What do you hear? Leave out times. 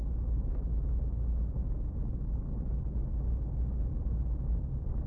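Car driving over cobblestones, heard from inside the cabin: a loud, steady low rumble of tyres on the stones and the engine, with a few brief knocks.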